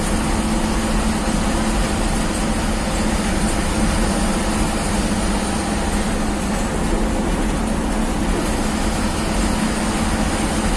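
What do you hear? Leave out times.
Bus engine running steadily at cruising speed, heard from inside the driver's cab as a constant low drone mixed with road and tyre noise.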